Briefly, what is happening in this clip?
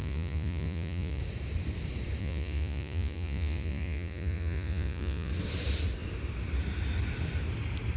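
Low, steady rumble of a freight train rolling past.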